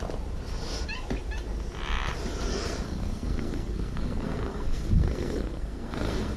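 Cat purring steadily close up while being stroked, with a brief rustle about two seconds in and a soft low thump about five seconds in.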